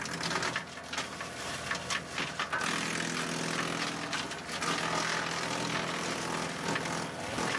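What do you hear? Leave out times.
Frontier WC1105 PTO wood chipper, driven by a John Deere 2038R compact tractor, running and chewing up hand-fed branches.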